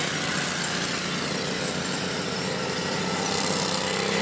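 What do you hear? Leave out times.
Dune buggy engine running and revving as the buggy drives over sand, its pitch rising and falling.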